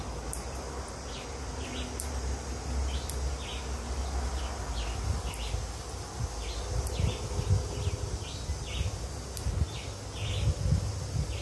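Short high chirps repeating one to two times a second, with a few sharp clicks. Under them is a low, gusting rumble of wind on the microphone that grows stronger in the second half.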